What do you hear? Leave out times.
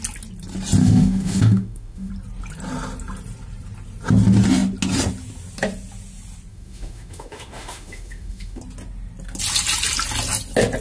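Raw chicken pieces washed by hand in a stainless steel bowl at a sink: water splashing and sloshing.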